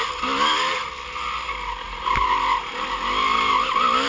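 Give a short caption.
Dirt bike engine revving up and down over and over as it is ridden hard through rough off-road terrain.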